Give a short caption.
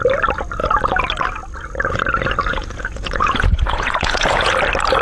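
Muffled rushing and gurgling of river water over a camera held underwater, with two louder surges.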